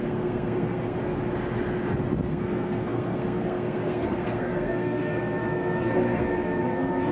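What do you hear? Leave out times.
Electric commuter train's traction equipment whining as a train starts moving.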